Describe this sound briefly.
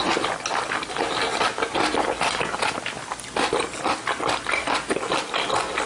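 Close-miked chewing of braised kimchi stew with rice.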